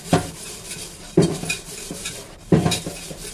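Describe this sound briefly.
Clinks and knocks on a steel plate as fried modaks are shuffled by hand and one is picked up.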